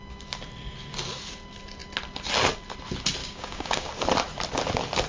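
Packaging handled: a padded mailer envelope and bubble wrap rustling and crinkling in irregular bursts. The loudest crinkle comes about two and a half seconds in, followed by a run of small sharp crackles.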